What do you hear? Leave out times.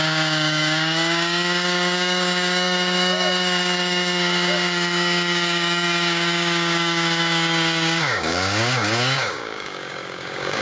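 Stihl 880 two-stroke chainsaw with a 50-inch bar running at full throttle while cutting through a large log.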